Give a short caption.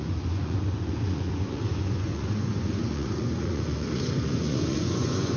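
A field of dirt-track limited modified race cars' V8 engines running laps together, several engines at once, their pitch rising and falling as they accelerate and back off.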